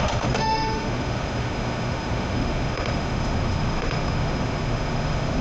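Clicks at a computer desk: a quick run of about four clicks, then two single clicks about a second apart. Under them is a faint steady hum and hiss.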